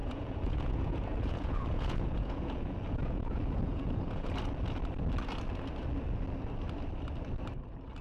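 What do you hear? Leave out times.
Wind buffeting an action camera's microphone as a mountain bike rolls down a dirt singletrack: a constant loud rumble with scattered knocks and rattles from the bike and the camera mount.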